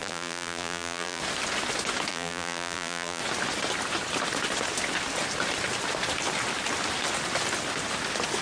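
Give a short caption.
Steady rain falling: a fairly quiet, even hiss of drops with many small, quick ticks scattered through it.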